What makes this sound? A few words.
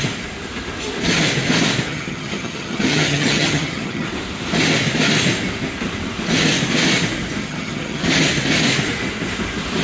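freight train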